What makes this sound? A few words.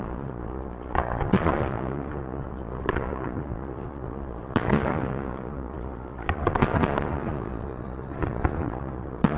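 fireworks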